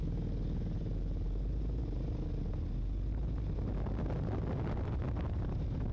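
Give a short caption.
Motorcycle engine running at low speed in slow traffic, a steady low note.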